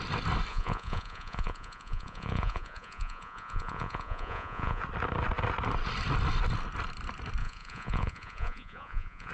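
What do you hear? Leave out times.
Voices talking, with irregular bumps and rubbing of handling noise close to the microphone.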